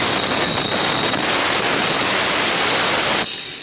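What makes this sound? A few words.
circular saw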